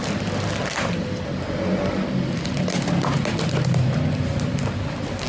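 Plastic packaging crinkling and crackling as a mail package is handled and torn open, with scattered sharp crackles, several close together about two and a half seconds in.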